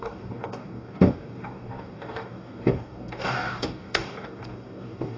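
Handling of a refrigerator water-line compression fitting and a pair of pliers: a few sharp clicks and taps, with a brief scraping just before three and a half seconds in, over a low steady hum.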